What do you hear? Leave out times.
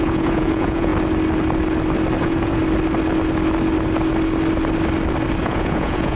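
Motorcycle riding at a steady speed: a loud rush of wind buffeting the microphone over the engine's steady note.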